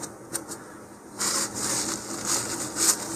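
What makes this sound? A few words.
paper tissue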